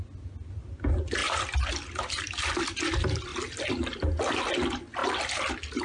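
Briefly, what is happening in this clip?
Hands swishing and scrubbing a plastic squirrel-cage blower fan wheel in soapy water in a plastic bucket.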